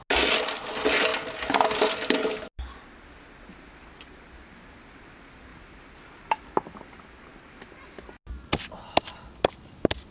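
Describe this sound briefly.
Pestle pounding red chilies and salt in a mortar.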